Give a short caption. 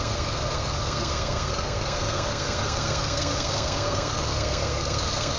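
Kubota M6060 tractor's four-cylinder diesel running steadily under load while driving a sickle bar mower through standing hay, with a steady whine over the engine.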